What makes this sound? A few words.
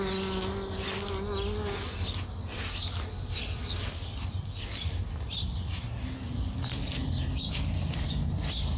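insect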